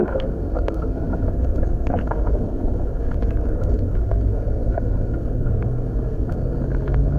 Birštonas, Lithuania, the dam underwater
Underwater microphone near small dam